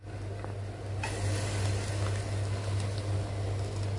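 Marinated whole fish sizzling on the hot grill plates of an electric sandwich maker, a steady frying hiss. There is a click about a second in, after which the sizzling is louder, over a low steady hum.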